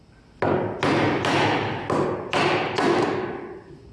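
Claw hammer striking a Narex mortise chisel driven into a wooden block: six sharp knocks about half a second apart, each ringing briefly, as the mortise is chopped.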